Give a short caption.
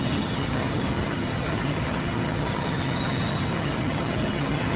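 Traffic driving along a flooded road: buses, cars and motorbikes moving through the water, a steady mix of engine noise and the wash of water off their wheels.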